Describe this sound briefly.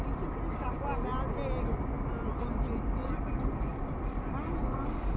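Road and engine noise inside a moving car's cabin, picked up by a windscreen dashcam: a steady low rumble of tyres and engine at road speed.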